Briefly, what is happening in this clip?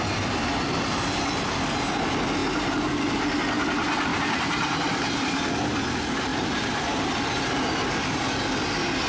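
Intermodal freight train of double-stacked containers and trailers passing at speed: a steady, loud rolling noise of steel wheels on the rails and rattling cars, unchanging throughout.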